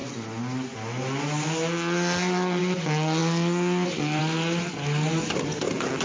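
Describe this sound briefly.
Bridgeported turbo 13B rotary engine in a Toyota KE25 Corolla revving hard during a burnout, its pitch swinging up and down repeatedly.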